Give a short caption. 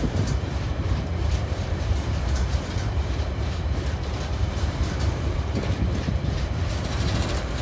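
Freight train wagons loaded with logs and shipping containers rolling across a concrete rail bridge.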